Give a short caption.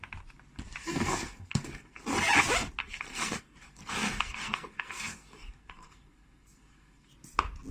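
Cardboard headphone box handled: the inner box scrapes and rustles as it slides out of its tight cardboard sleeve, in a few long scraping stretches with some knocks on the desk.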